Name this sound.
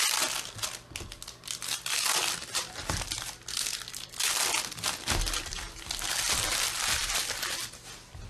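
card pack wrapper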